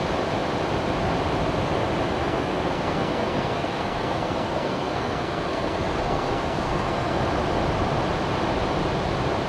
Very large waves crashing in after sunset. Telinga stereo parabolic mic with Tascam DR-680mkII recorder.
15 August 2015, 20:30